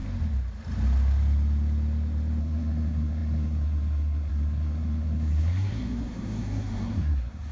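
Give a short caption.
Saturn car engine running on a lawnmower carburetor, blipped by hand at the throttle so that it revs up and drops back several times.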